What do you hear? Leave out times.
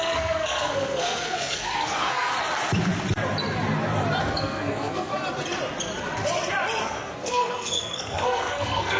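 Live basketball game in a large hall: many spectators talking and calling out, with a ball being dribbled on the court.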